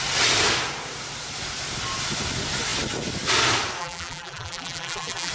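Norfolk & Western J-class steam locomotive moving slowly, with two heavy exhaust chuffs about three seconds apart over a steady low rumble of the engine and wheels.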